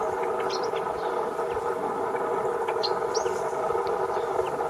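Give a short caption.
The camera's own operating noise, a steady whine of several tones.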